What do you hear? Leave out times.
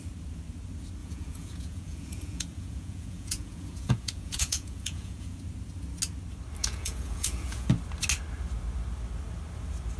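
Ozark Trail D2-steel folding knife with a plastic handle, handled and its blade worked open and shut: irregular sharp clicks from the slide lock and ball-bearing pivot, some in quick pairs. It is a slide lock whose spring doesn't always catch.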